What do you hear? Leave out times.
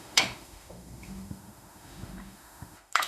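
Sesame-coated bread dough deep-frying in a pot of oil, sizzling and bubbling with scattered sharp pops.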